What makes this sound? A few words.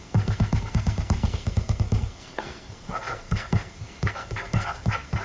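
stylus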